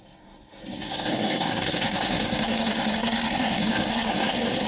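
Atlas B5 sewing machine with a 1.5-amp motor starting up about a second in and sewing steadily at speed through folded denim, with a fast, even rhythm of the needle mechanism.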